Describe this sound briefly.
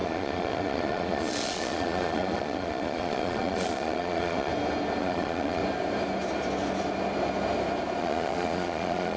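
Freightliner Class 66 diesel locomotive's two-stroke V12 engine running steadily as it hauls a container freight train slowly past, with the wagons' wheels running on the rails.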